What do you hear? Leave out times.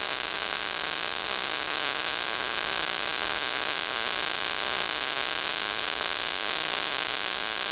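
MIG (gas metal arc) welding arc with .035 wire from an Everlast 221 set at 19 volts and 185 wire feed speed, burning continuously through a weave fill-and-cap pass on pipe. It is a steady, even hiss, strongest in the highs, with no breaks. The welder later judges the wire feed speed a little high for this pass, leaving the cap crowned slightly tall.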